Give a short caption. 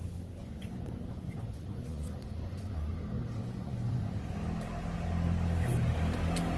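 Construction machine's engine running, heard from inside its cab: a steady low hum that gradually grows louder.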